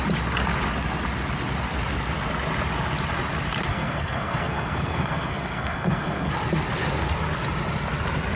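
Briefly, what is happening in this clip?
Steady rush of water through a beaver dam that is being cleared by hand. Scattered sharp knocks and cracks of sticks being pulled from the dam, about eight in all.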